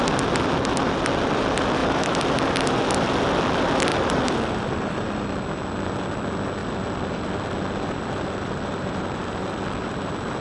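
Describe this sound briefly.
Precision Aerobatics Extra 260 radio-control model aeroplane in flight, heard from a tiny camera taped to the airframe: steady wind rush over the buzz of its electric motor and propeller.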